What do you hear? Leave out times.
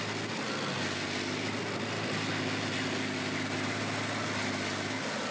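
Diesel engine of an armoured military vehicle running under way, heard from on its deck, over a steady noise of running gear and rushing air.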